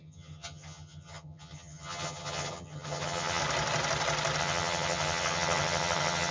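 Olimpia multi-stitch household sewing machine sewing a test seam through fabric. After a few light clicks, its motor speeds up about one and a half seconds in and then runs steadily with a fast, even rattle of the needle mechanism.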